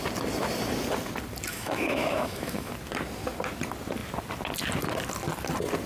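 Close-miked eating sounds: chewing with crunchy bites and many small sharp mouth clicks, with a soft rustle of fingers gathering rice from a banana leaf.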